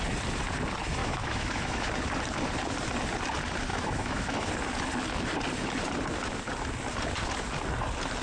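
Wind buffeting the camera microphone and hardtail mountain bike tyres rolling over a dirt forest trail, with frequent rattles and knocks from the bike over the rough ground.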